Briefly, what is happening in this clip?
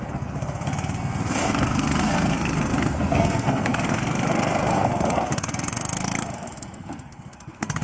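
Small engines of six- and eight-wheeled amphibious ATVs running and revving as they drive.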